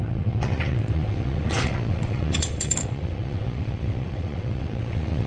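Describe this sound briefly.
Scattered small metal clicks and rattles as an infrared sensor bracket on a carpet cutting machine's leg is loosened and lowered by hand.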